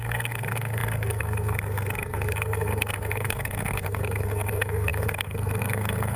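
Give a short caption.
Yamaha VMAX 1700's V4 engine running steadily under way, heard from the bike itself over steady wind and road noise.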